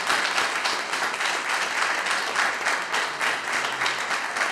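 Applause: many people clapping steadily.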